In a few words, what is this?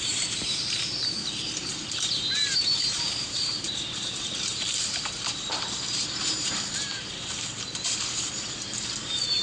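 rooster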